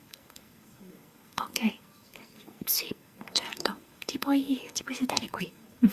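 A woman whispering softly, starting about one and a half seconds in, with some syllables becoming lightly voiced near the end.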